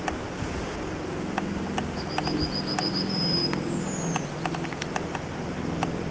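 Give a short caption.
Distant TEP70 diesel passenger locomotive approaching, its V16 diesel engine a steady low drone.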